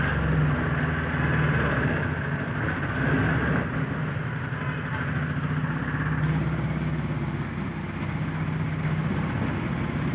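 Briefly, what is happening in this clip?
Vehicle engine running steadily, heard from inside the cabin in wet street traffic.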